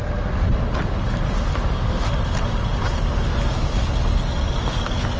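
Steady low outdoor rumble, with a short thump near the end.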